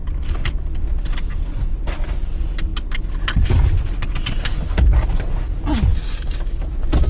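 Small metallic clicks and jangles of seatbelt buckle hardware and a purse chain being handled inside a car, over the steady low hum of the idling engine. Three heavier dull thumps come near the middle, the loudest just past halfway.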